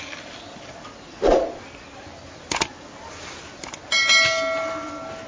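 Dishware being handled during a meal: a dull knock, a couple of sharp clicks, then a metal dish struck, ringing like a small bell and fading over about a second and a half.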